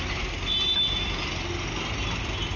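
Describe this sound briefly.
Tata Hitachi tracked excavator's diesel engine running steadily with its hydraulics working, with a few brief high squeals.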